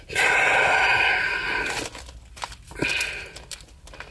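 A rustle of close handling noise lasting about a second and a half, followed by a few faint clicks.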